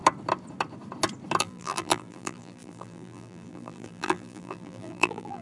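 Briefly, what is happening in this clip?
Scissor jack being cranked up with its hooked steel jack handle.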